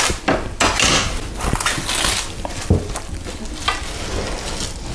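Plastic cling film crinkling and rustling as it is cut with scissors and pressed down over a glass baking dish, with a sharp clack about a second in and a softer knock near three seconds.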